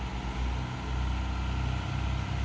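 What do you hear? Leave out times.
John Deere tractor's diesel engine running as the tractor backs up slowly.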